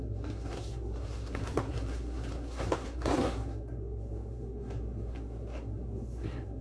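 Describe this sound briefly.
Plastic bag and paper wrapping rustling and crinkling as a gift is unwrapped by hand.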